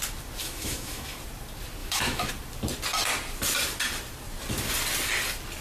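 Metal putty knife scraping old wax off a toilet floor flange, in short, irregular scrapes and clicks.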